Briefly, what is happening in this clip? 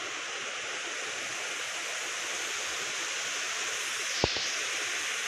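A small waterfall running thinly over rock, with only a little water coming down: a steady, even splashing rush.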